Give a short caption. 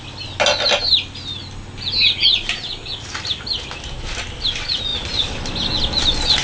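Chickens clucking and calling, with wings flapping and scattered knocks.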